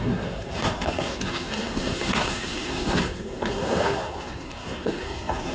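Handling of a fabric carry bag: cloth rustling as an item is lifted out of it, with a few light clicks and knocks.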